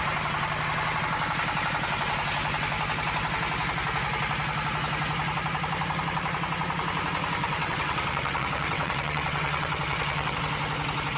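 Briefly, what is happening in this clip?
Small single-cylinder diesel engine of a water well drilling rig starting: a faint click.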